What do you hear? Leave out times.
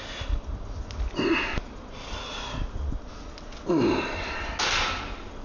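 A man breathing hard from the effort of heavy cable triceps press-downs: a series of forceful exhales and inhales.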